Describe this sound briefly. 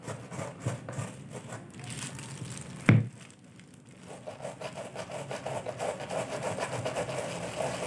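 Small stiff-bristled brush scrubbing a white leather Adidas sneaker coated with cream cleaner, in fast back-and-forth rasping strokes.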